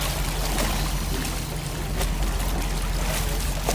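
Fishing boat's engine running steadily, with water rushing and splashing past the hull.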